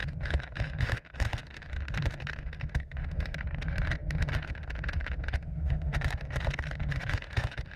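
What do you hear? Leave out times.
Mountain bike riding fast down a rough dirt trail, heard from a camera mounted on the bike: a constant low rumble of tyres on dirt with frequent sharp rattles and knocks as the bike goes over bumps.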